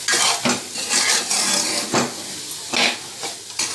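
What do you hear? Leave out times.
A spoon stirring and scraping grated coconut in a pan.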